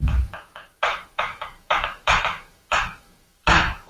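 Chalk writing on a chalkboard: a quick, quiet series of short taps and scrapes, about a dozen strokes, with a firmer tap near the end.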